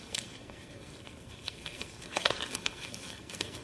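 Thin disposable plastic gloves being pulled on over one another: faint crinkling with a few short crackles and snaps, bunched a little past the middle.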